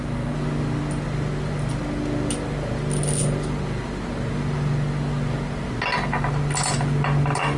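Small metal clinks of a bolt and washer being handled and set into a hand guard's metal mounting bracket: a few faint ticks, then a quick cluster of sharper clinks over the last few seconds, with a steady low hum underneath.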